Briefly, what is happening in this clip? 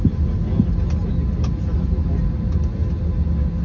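Steady low cabin rumble of an Airbus A321 taxiing, engines and rolling wheels heard from inside the cabin.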